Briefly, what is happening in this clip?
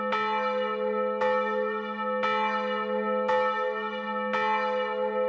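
Large swinging bronze church bell, the 550 kg 'Dobry Pasterz' bell tuned to A, cast in 1988 at the Felczyński foundry, ringing in full swing.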